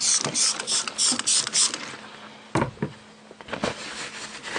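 Glass cleaner sprayed onto an LCD panel in a quick series of short hissing spritzes, then a single sharp knock partway through and fainter hissing after it.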